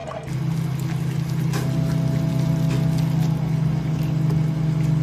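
A steady low hum like a small electric motor, which comes on about half a second in, with a few light clinks of a metal spoon against a frying pan.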